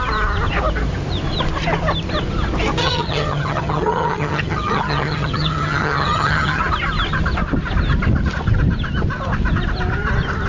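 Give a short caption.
A flock of chickens clucking and calling continuously as they crowd in to feed, with crowing among the calls.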